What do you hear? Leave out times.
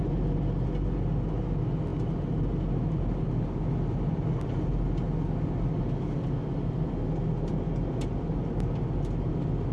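Tractor engine running at a steady speed, heard from inside the cab as a low, unchanging drone.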